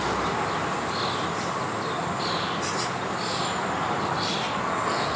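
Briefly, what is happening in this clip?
Outdoor ambience.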